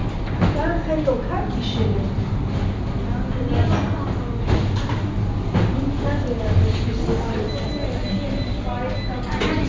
Tallinn, Balti jaam, cafe
coffe break during the tuned city workshop.